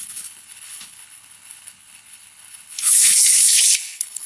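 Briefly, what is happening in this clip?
Cordless drill/driver driving wood screws through a metal handle's mounting flanges into wood, in several separate bursts of motor whine that stop and start.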